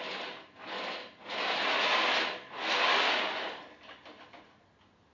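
Steel gantry of a DIY CNC table rolling on V-groove bearings along its steel rails, pushed by hand in four swells of rolling rumble, the last two longer and louder. The gantry is being run along the rails to check that it tracks true.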